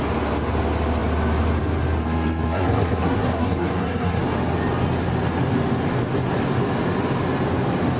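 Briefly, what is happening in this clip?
Fire engine's diesel engine and drivetrain heard from inside the cab while driving: a steady low drone, with a faint whine slowly rising in pitch.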